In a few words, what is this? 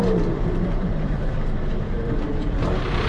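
tractor engine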